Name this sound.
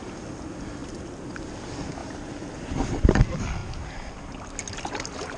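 river water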